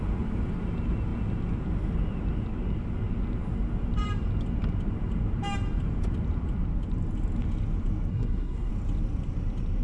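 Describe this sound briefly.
Steady low road and engine noise inside a moving car.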